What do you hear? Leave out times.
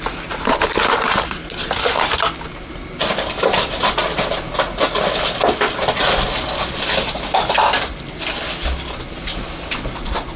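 Plastic shrink-wrap and foil wrapping on a box of trading cards crinkling and tearing as it is unwrapped and handled, in scattered rustles and crackles.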